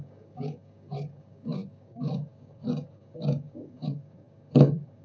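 Tailoring scissors snipping through folded printed fabric along a marked line, a steady run of crunching cuts at about two a second, with one louder snip near the end.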